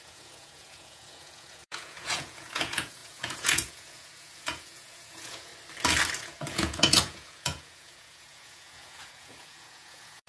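Wooden spatula stirring and turning blue swimming crab pieces in a frying pan, crab shells scraping and clattering against the pan in a run of short strokes, the loudest a little past the middle. A low sizzle runs underneath.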